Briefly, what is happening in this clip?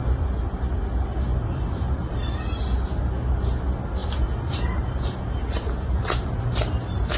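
Steady high-pitched drone of forest insects.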